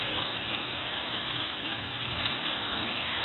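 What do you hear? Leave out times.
Fountain water jets spraying and splashing steadily onto wet paving, an even rushing hiss.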